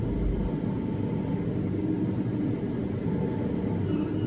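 Machinery of a biomass pellet production line running with a steady, dense rumble, with a few faint brief high whines near the end.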